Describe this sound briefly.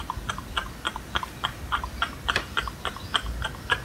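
A cat chewing.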